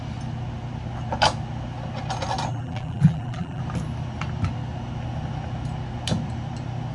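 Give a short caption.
Metal scrap being handled: scattered clinks and knocks.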